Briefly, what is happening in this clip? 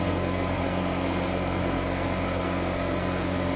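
Air compressor running steadily, a constant machine drone that does not change pitch or level.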